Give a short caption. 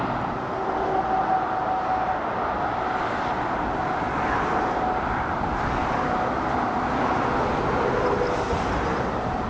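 Steady motorway traffic: articulated lorries and cars passing in a continuous wash of tyre noise and diesel engine drone, with engine tones swelling and fading as each vehicle goes by.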